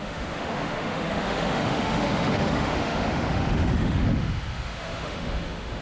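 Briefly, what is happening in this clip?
Small sea waves breaking and washing up a sandy beach, the surf swelling louder several times and ebbing between, with wind buffeting the microphone.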